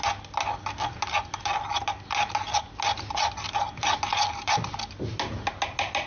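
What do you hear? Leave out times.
A metal teaspoon stirring ground Turkish coffee into water in the pot of a Turkish coffee machine, clinking many times against the pot's sides.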